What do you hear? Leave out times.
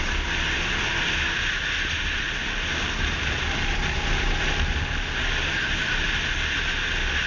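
Racing go-kart engine running hard at speed, its pitch rising and falling as the kart brakes and accelerates through the corners, over heavy wind noise on the onboard microphone.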